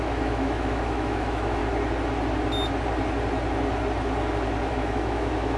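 Small air conditioner running steadily, a constant hum under the rush of its fan. About two and a half seconds in, a handheld infrared thermometer gives one short high beep as it takes a reading.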